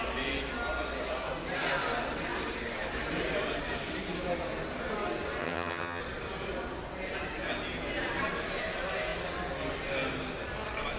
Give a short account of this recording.
sounds of a party crowd celebrating a birthday, heard on the backyard balcony. Interesting reflections and echos from voices and other sounds. (Sony PCM D50, OKM2)